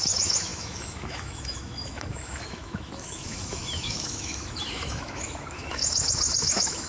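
A small bird sings a high, rapid trill of about ten notes a second, three times, each lasting about a second, over low steady outdoor background noise.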